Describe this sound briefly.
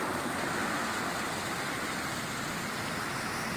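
Three 3/4-inch gun-metal geyser jet fountain nozzles running, their frothy water columns splashing steadily into a shallow pool.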